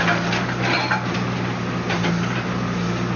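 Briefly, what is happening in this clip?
Backhoe loader's engine running steadily while its bucket breaks down a brick wall, with bricks and rubble clattering and cracking down again and again.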